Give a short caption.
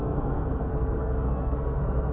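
Engine and road noise inside a vehicle's cab at highway speed, a steady drone.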